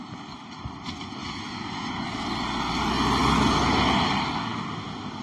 Sound effects > Vehicles
Sound of a car passing by in wet, cool weather, with winter tires on the car. Recorded using a mobile phone microphone, Motorola Moto G73. Recording location: Hervanta, Finland. Recorded for a project assignment in a sound processing course.